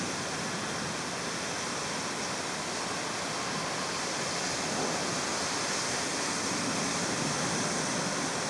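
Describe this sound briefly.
Steady rushing noise of a thunderstorm's heavy rain and wind, swelling a little a few times.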